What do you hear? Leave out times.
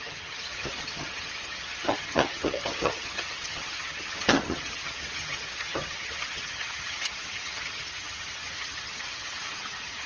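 Pork-wrapped potato rolls frying in sauce in a frying pan.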